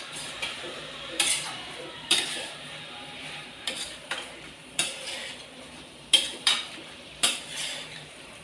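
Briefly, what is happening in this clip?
Spatula stirring boiled potatoes and spinach masala in a metal pan.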